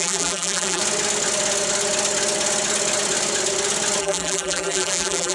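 International Harvester 300 Utility tractor's four-cylinder engine running steadily, freshly restarted after ignition repairs.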